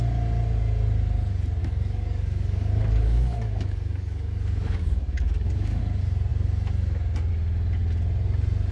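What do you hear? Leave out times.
Engine of a small orange utility vehicle running steadily as it drives along a grassy trail.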